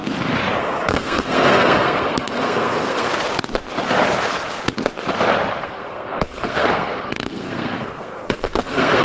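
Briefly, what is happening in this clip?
A 70-shot, 25 mm consumer fireworks battery (cake) firing shot after shot.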